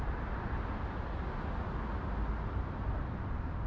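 Steady low rumble of city traffic, even in level throughout, with one faint click near the start.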